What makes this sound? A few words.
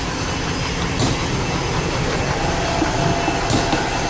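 food processor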